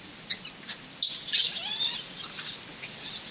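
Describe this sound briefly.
Young macaques squealing.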